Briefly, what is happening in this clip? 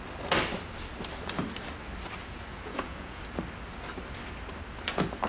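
Sheet-metal boiler housing of an RV absorption fridge cooling unit being worked loose at its tabs and pulled off.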